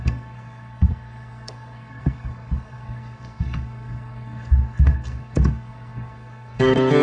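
Irregular knocks and clicks from typing and clicking on a laptop, over a steady low hum. About six seconds in, a piano tune starts playing from a browser demo page that plays each note as a separate HTML5 audio file.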